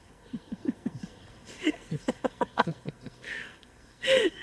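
A man and a woman laughing softly together in a run of short chuckles, then one louder voiced sound falling in pitch near the end.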